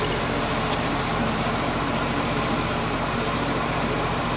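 Toilet tank and bowl refilling after a flush: a steady hiss of water running in through a newly fitted Korky universal fill valve.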